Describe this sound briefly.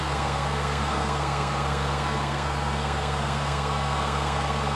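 An engine running at a steady speed, a constant low hum with several fixed tones that neither rises nor falls.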